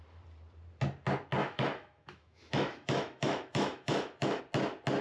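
A hammer driving a small square-head nail into a wooden board: about a second in, a quick run of five light taps to start the nail, then after a short pause a steady string of harder blows, about four a second.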